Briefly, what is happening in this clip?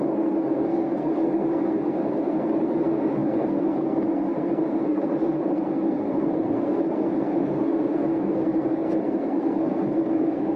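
Boeing 767-300 airliner cabin noise in flight, heard from a rear seat: a steady drone of jet engines and airflow with a constant low hum, unchanging throughout.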